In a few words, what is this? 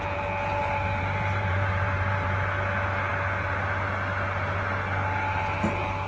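electrical hum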